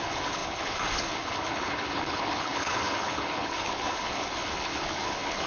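Chicken curry in coconut milk simmering in a metal pan, a steady bubbling hiss. Three sharp clicks, the metal spoon knocking the pan, about one, two and three seconds in.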